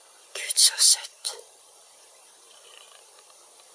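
A brief whispered remark about half a second to one and a half seconds in, then only faint steady background hiss.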